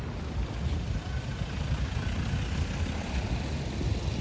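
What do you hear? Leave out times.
A motor vehicle's engine running past at street level: a low rumble throughout.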